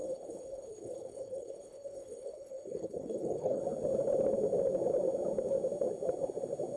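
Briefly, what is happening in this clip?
Muffled underwater bubbling and rushing from a scuba diver's exhaled regulator bubbles, heard through a camcorder's underwater housing. The noise swells and fades in long waves, with faint crackles throughout.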